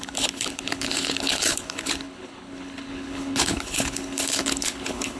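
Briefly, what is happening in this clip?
Plastic wrapper of a pack of trading cards being torn open and crinkled.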